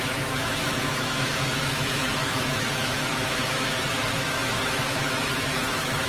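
Heavy rain and strong wind of a severe storm: a loud, steady rushing noise with no let-up.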